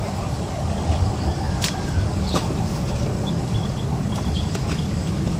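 Outdoor ambience: a steady low rumble with faint bird chirps in the middle and a few sharp clicks.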